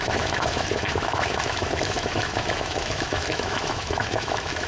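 Kimchi stew boiling in an earthenware pot: a steady run of small irregular bubbling pops.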